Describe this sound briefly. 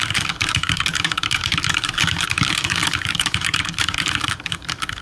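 Typing on a HyperX Alloy Origins 60 mechanical keyboard with linear HyperX Red switches and double-shot PBT keycaps.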